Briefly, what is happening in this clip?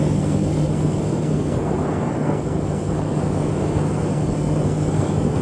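Small boat's motor running steadily at cruising speed, a constant low drone over the rush of wind and water against the hull.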